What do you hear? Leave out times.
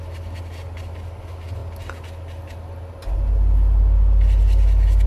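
A paintbrush and hand brushing and rubbing faintly over watercolour paper, with soft scratchy strokes, over a steady low hum.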